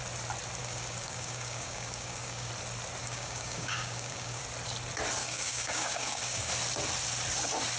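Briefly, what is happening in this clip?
Pumpkin, tomato and onion frying in oil in a deep black pan with a steady sizzle.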